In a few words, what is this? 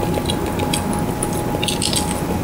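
sieve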